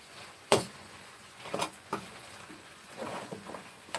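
Cooking utensil tapping and scraping against a frying pan during stir-frying: four short sharp taps, the loudest about a second in.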